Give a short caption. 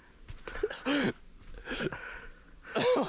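Young men's wordless shouts and exclamations: three short outbursts.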